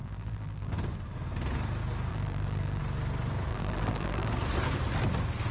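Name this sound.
ATV engine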